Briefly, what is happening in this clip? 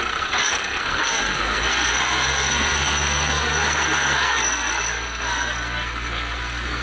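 Off-road Land Rover Defender engine running.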